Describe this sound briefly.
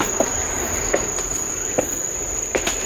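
Crickets trilling steadily at a high pitch.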